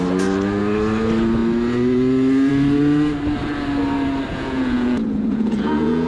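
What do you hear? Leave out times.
Two-stroke moped engine revving under acceleration.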